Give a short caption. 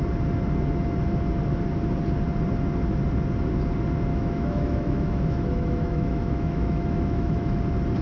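Steady in-flight cabin noise of a Boeing 787-9 airliner: an even, low rumble of engines and airflow with a faint constant whine over it.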